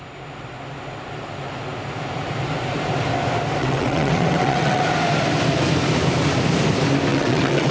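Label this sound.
freight train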